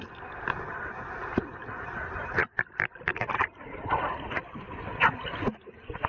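Water heard through a submerged camera: a muffled, steady wash of underwater noise with scattered clicks and knocks.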